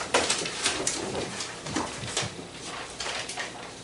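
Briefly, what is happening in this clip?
Bible pages being turned by hand: faint, irregular rustles and small clicks.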